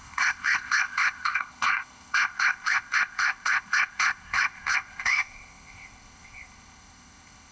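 An eagle on its nest calling: a long run of sharp, high yelps at about four a second, broken by a short pause about one and a half seconds in. The run ends on a longer note about five seconds in.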